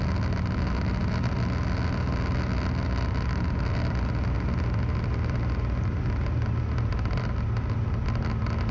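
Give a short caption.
Engine and road noise from aboard a vehicle cruising at a steady speed, the engine note holding steady with only small shifts in pitch.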